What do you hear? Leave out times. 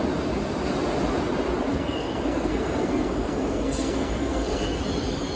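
New York City subway train pulling into an underground station.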